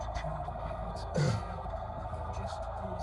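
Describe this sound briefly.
Police escort car's siren sounding a fast pulsing tone that holds steady in pitch.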